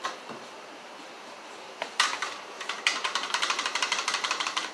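Plastic palm-oil bottle being handled: a faint click, a sharper clatter about two seconds in, then a rapid crackling rattle of about a dozen clicks a second for about two seconds.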